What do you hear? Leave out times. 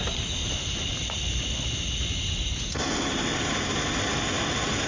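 A propane soldering torch is heard over a steady low rumble.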